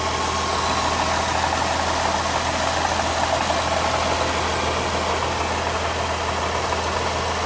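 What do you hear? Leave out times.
A 2017 Jaguar F-Type's 3.0-litre supercharged V6 idling steadily, heard with the hood open.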